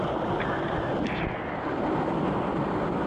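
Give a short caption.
Steady rush of a small waterfall spilling over rock into a pool, close to the microphone.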